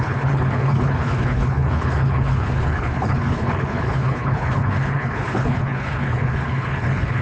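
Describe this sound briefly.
A car driving at highway speed, heard from inside the cabin: a steady drone of tyres on the road and the engine, with a strong low hum.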